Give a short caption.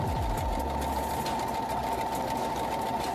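Brother HC1850 computerised sewing machine stitching a built-in lettering pattern, its motor giving a steady whine with the needle knocking underneath.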